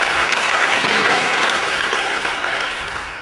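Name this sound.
applause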